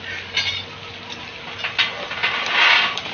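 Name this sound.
rebar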